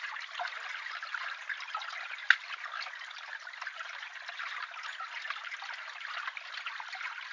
Overschiese Dorpsstraat, Rotterdam, Netherlands - Underwater recording. Windy day
Underwater recording using 2 hydrophones. Very windy day.